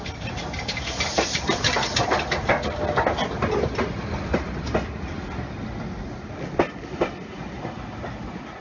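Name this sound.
steam train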